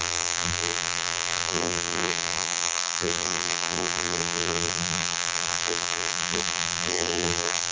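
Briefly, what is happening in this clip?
Spinach rice sizzling in a stainless steel pan, stirred and tossed with a metal spoon that scrapes and clinks against the pan at irregular moments over a steady frying hiss. The rice is being mixed over medium heat until the spinach leaves are cooked through.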